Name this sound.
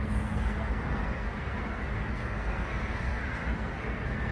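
ambient noise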